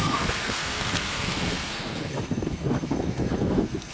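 Wind buffeting the camera's microphone: a gusty low rumble that grows stronger in the second half.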